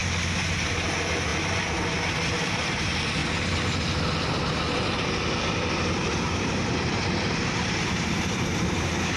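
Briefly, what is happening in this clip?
Loud steady rushing noise over a low engine drone as firefighting boats' water cannons spray a burning ship.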